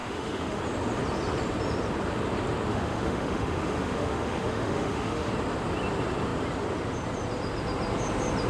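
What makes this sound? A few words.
boat engine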